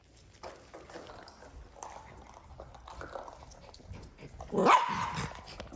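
A small dog barks once, a short bark rising in pitch, about four and a half seconds in, over faint rustling.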